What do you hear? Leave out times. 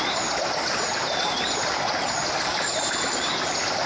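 Shallow stream rushing over rocks in a steady wash.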